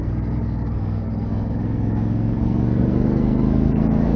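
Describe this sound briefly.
Yamaha Ténéré 700's parallel-twin engine accelerating.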